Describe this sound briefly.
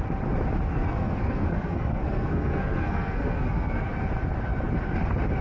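Wind buffeting a microphone mounted outside a moving car, over the car's low road and engine rumble.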